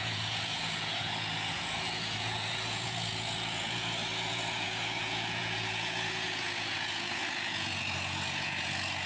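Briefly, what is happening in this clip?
Heavily ballasted tractor's diesel engine running steadily under heavy load as it pulls a harrow through the soil, a constant low drone.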